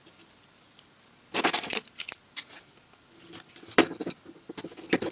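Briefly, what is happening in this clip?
Small metal parts handled on a steel workbench: scattered clicks and taps of a disc mandrel's bolt and washer being fitted and set down.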